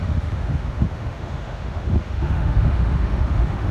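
Low rumbling noise with a few soft knocks, typical of a phone microphone being handled and moved about.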